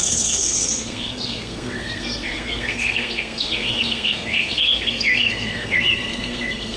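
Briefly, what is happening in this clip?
Songbirds singing: repeated phrases of quick, high trills and warbled chirps.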